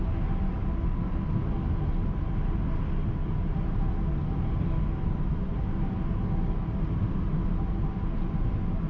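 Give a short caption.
Steady hum and whine of a Macau light-rail train heard from inside the car.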